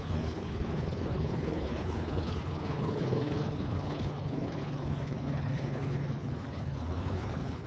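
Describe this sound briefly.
City street traffic.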